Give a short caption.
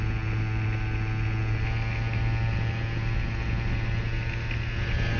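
Remote-control model plane's motor and propeller running steadily, heard from a camera mounted on the plane itself: a loud, even drone with a slight shift in pitch, over a rushing noise.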